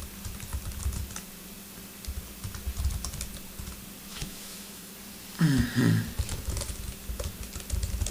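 ThinkPad laptop keyboard being typed on in irregular runs of light keystrokes with short pauses. A brief murmured voice comes in about five and a half seconds in.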